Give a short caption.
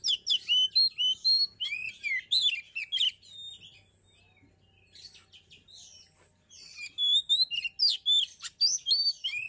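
Oriental magpie-robin (kacer poci) singing in four loud bouts of fast, varied high notes, with a few scattered notes in the pauses between them.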